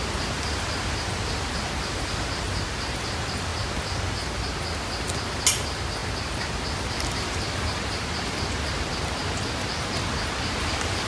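Steady woodland background hiss with an insect's high chirp pulsing evenly, about three pulses a second, and a single sharp click about five and a half seconds in.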